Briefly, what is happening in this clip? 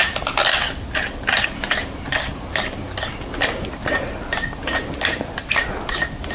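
Hands handling a Dangerous Power E1 paintball gun and its parts.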